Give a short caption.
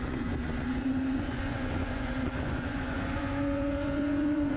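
Superbike's inline-four engine under way on a race track, its note rising and falling as the throttle opens and closes through the corners.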